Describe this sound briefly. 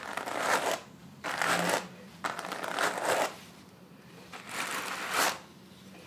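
Raw wool being carded by hand between two wooden hand cards.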